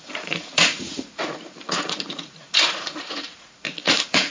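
Hard plastic toy parts clicking as black plastic wheel holders are pushed onto Playmobil pickup truck wheels, with softer handling rattle between the clicks. One sharp click comes about a second in and two more come close together near the end.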